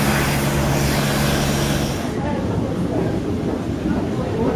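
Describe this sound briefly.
Vehicle engines and traffic, with a steady low engine hum, changing abruptly several times.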